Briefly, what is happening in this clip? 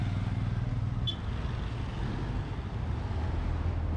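Street traffic with engines running steadily, and a motor scooter passing close by, its engine note dropping as it goes past.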